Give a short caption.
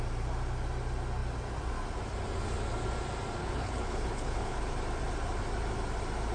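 Steady low rumble of a passenger van's engine and road noise, heard from inside the cabin.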